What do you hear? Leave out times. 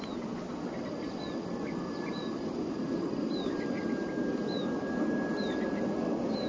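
Outdoor insect chorus: a steady high-pitched drone.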